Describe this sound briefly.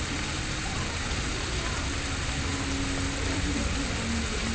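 Beef chunks sizzling steadily in a frying pan.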